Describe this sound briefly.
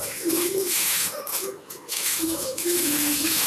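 Clear plastic wrapping crinkling and crackling as it is pulled off a cylindrical pleated air-purifier filter. Quieter handling noise comes first.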